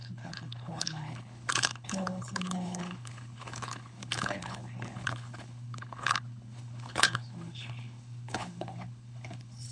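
Handling noise from a small leather handbag packed with cosmetics: items shifted by hand and knocking against each other, with scattered sharp clicks, over a steady low hum.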